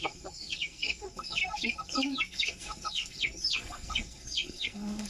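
Chickens calling: a dense run of quick, high, falling chirps, several a second, with a few short low clucks among them.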